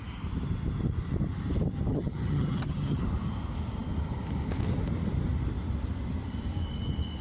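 Euskotren series 500 tram, a CAF Urbos, rolling past at close range as it slows into a stop: a steady low rumble of wheels on rail with a few sharp clicks, and a high steady whine that comes in near the end.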